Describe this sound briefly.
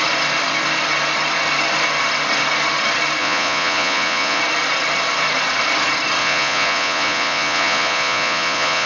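Circa-1948 Gorton 8-1/2D milling machine running steadily, its cutter milling an aluminum casting: a continuous cutting hiss over several held tones from the spindle drive.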